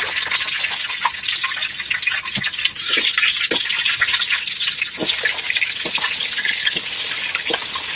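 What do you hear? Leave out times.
Diced potatoes frying in hot oil in a steel wok.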